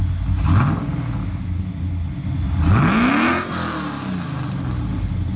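An engine running and revving, rising sharply in pitch about three seconds in, with a shorter rise near the first second.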